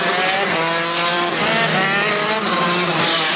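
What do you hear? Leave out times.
Several 125 cc two-stroke kart engines racing on the circuit, overlapping, their pitch rising and falling again and again as the karts accelerate and lift off through the corners.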